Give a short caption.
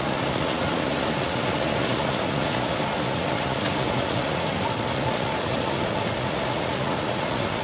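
Wirtgen cold milling machine at work, its engine running and its cutting drum grinding up an asphalt surface: a loud, steady machine din with a constant hum through it.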